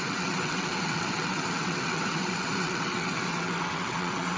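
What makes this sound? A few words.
camp stove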